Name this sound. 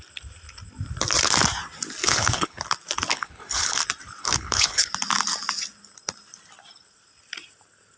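footsteps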